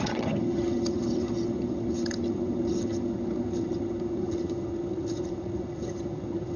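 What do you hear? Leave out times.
Wire strippers snipping and pulling insulation off fuel injector harness wires: a few sharp clicks.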